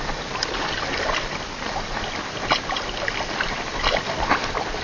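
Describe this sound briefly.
Seawater sloshing and splashing as a fishing net and its rope are hauled through the water by hand, with frequent small, irregular splashes.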